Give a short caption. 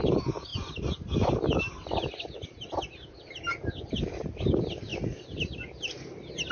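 Helmeted guinea fowl calling.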